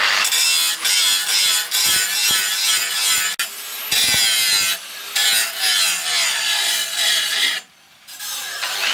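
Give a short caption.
Electric angle grinder with an abrasive disc grinding the steel of an axe head cut from a tractor ploughing disc: a loud, harsh hiss of metal being abraded. It breaks off briefly a few times and resumes.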